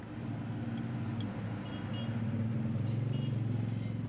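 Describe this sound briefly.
Metal clinking and tapping from carburetor parts and hand tools.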